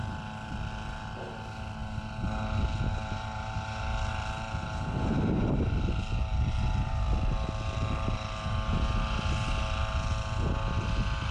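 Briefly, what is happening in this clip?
Chainsaw engine running steadily at high speed.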